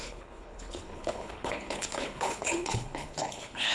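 Eating utensils clicking and clinking against a bowl of noodles. A quick run of sharp clicks, a few of them with a slight ring.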